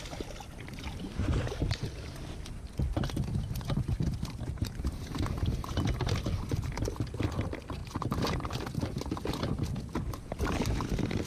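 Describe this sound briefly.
Mackerel flapping and slapping on the floor of an inflatable boat, mixed with rustling and knocking as they are handled and unhooked from the feathers.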